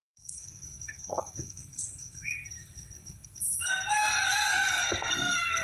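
A rooster crows once, a long call of about two seconds in the second half, over a steady high-pitched whine. A few short bird chirps come in the first half.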